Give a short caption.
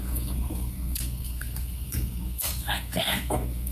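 Eating at the table: scattered clicks and taps of forks on a plate, with a few short chewing and mouth noises.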